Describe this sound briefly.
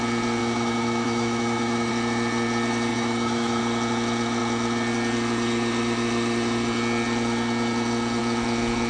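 Vacuum pump of a homemade vacuum-forming rig running steadily, holding the heated plastic sheet drawn down over the mould. It is a constant hum with several fixed tones and no change in level.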